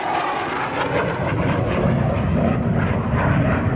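Jet noise from a Denel Cheetah C fighter's single SNECMA Atar 9K50 turbojet as the jet flies a display pass. The sound is steady and loud, and it turns deeper about two seconds in.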